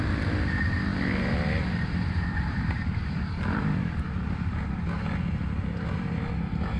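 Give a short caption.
Dirt-track racing motorcycle engine heard from on the bike, rising and falling in pitch as the rider opens and closes the throttle around the track.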